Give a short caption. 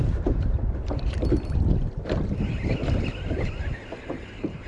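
Spinning reel being cranked against a hard-pulling fish, with short clicks from the reel and hands.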